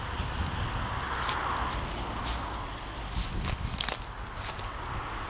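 Footsteps pushing through tall, dry brush and weeds, with stems rustling and brittle twigs crackling and snapping now and then, over a steady low rumble.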